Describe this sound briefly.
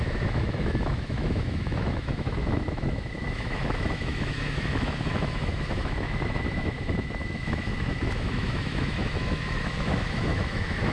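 Motorcycle engine running under way, with heavy wind buffeting the microphone and scattered knocks from the rough track. There is a short, louder rush late on.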